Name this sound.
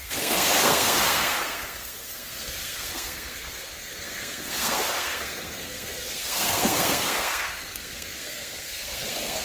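ocean waves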